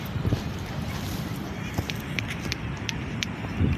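Wind buffeting a phone microphone as a steady low rumble, with faint voices of a crowd in the background and a few light ticks.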